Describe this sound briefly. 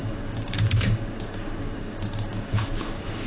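Computer keyboard keystrokes while editing code: a scattered run of short, irregular clicks.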